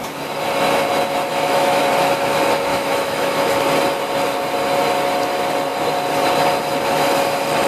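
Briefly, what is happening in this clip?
Small CNC lathe cutting a four-start worm thread: a steady motor hum under the scraping of the tool in the metal.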